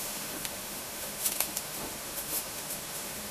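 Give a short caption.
Hands handling a glass mason jar and arranging its cloth topper: quiet fabric rustling with a few soft knocks.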